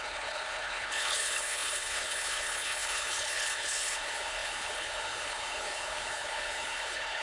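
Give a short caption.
Small metal lathe running steadily, its motor and gearing giving a whine of several steady tones.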